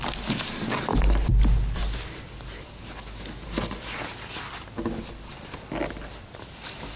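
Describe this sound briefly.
Objects being handled and set down on a wooden altar.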